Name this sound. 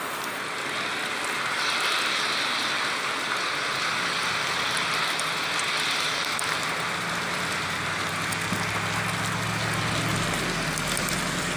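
locomotive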